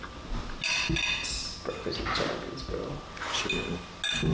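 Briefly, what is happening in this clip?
Metal fork clinking and scraping against a dinner plate while eating scrambled eggs: several sharp clinks with a ringing edge.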